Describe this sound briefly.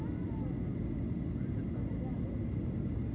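Steady cabin noise of a Boeing 737-800 in flight, heard from a seat over the wing: a deep rumble of its CFM56 engines and airflow, with a thin steady whine above it.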